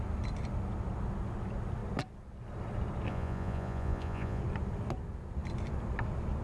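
Night-time outdoor ambience: a steady low rumble with faint, short insect chirps, broken by two sharp knocks about two and five seconds in, the first the louder. The rocket's own sound has not yet arrived.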